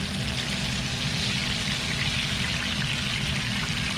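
Breaded catfish fillets frying in hot oil in a cast-iron skillet: a steady sizzle.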